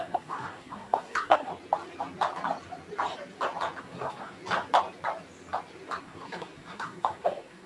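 Several jump ropes skipping on foam mats: the ropes slapping the floor and feet landing make a faint, uneven patter of sharp clicks, several a second.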